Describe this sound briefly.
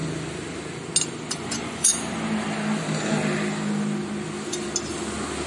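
Road traffic in the background.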